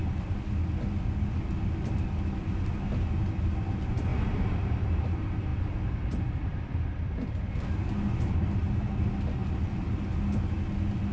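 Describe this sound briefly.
Intercity train running on the rails, heard from the driver's cab: a steady low rumble with scattered clicks.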